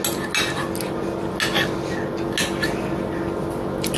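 A metal fork clinking a few times against a ceramic dinner plate, with sharp separate clicks over a faint steady hum.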